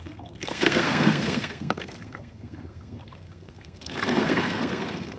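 A plastic bucket dipped over the side of a boat and hauled up full of seawater, water splashing and pouring off it. This happens twice, each rush of water lasting just over a second.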